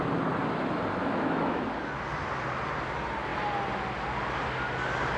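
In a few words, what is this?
diesel engine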